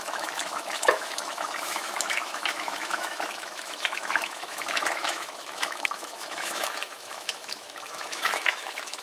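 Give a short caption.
Goat curry boiling in a covered metal pot, a steady low bubbling.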